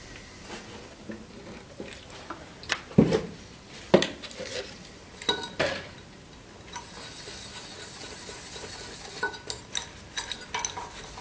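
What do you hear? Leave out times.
Small metal scabbard fitting with a ring being handled and fitted by hand at a bench vise: scattered light metallic clicks, taps and clinks.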